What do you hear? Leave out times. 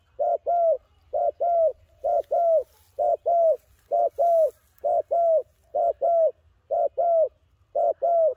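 Spotted dove cooing.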